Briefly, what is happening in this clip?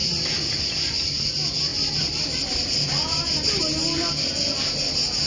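Cicadas chirring: a steady, high-pitched buzz with a fast even pulse.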